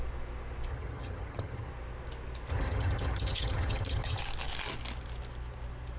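Foil wrapper of a baseball card pack being torn open and crinkled by hand: a few light crinkles at first, then a dense burst of crinkling from about three to five seconds in, the loudest part.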